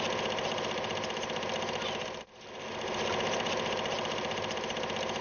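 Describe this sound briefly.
Film projector running: a fast, steady mechanical clatter over a hum.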